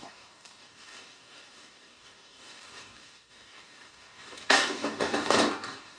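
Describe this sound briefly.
Kitchen clatter of pots, dishes and utensils being handled and scraped, in scattered knocks.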